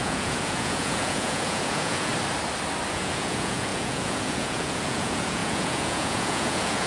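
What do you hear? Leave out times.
Gulf of Mexico surf breaking and washing up onto a sandy beach: a steady rushing hiss that swells and eases a little from wave to wave.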